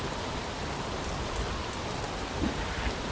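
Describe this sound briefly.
Ocean waves and wind, with a few swells surging up and falling away.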